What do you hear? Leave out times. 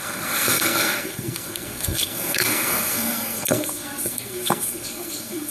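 Scattered sharp clicks and knocks from a screwdriver and the hard plastic chassis of a model locomotive being handled.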